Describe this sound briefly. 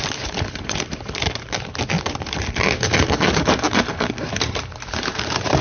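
Plastic mailer bag crinkling and tearing as it is cut open with a serrated knife and pulled apart by hand: a dense, irregular run of crackles and rustles.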